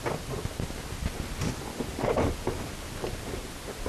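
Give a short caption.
Irregular clicks, taps and short scrapes of metal and plastic as a CD-ROM drive is worked into the drive bay of a Dell desktop case, its side screws sliding into the bay's slots.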